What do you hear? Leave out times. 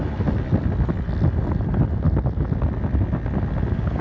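Quad bike (ATV) engines running and revving, the pitch rising and falling several times.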